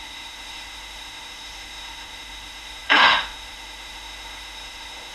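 Low steady hiss of food sizzling in a pan on the stove. A single short, sharp noisy burst comes about three seconds in.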